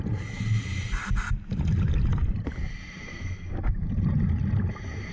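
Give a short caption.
Scuba diver breathing through a regulator underwater: a hissing inhale.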